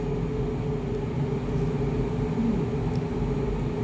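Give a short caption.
Steady hum of a running household machine.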